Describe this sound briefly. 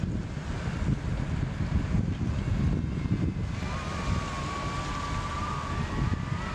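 Wind buffeting the microphone, a gusty low rumble throughout.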